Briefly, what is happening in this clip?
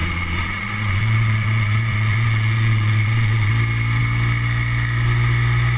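Microlight trike's engine and propeller running steadily in flight, with wind noise on the microphone.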